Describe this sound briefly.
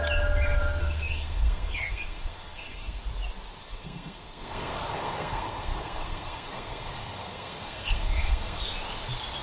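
Rapid rifle and machine-gun fire in bursts, blank rounds in a training ambush.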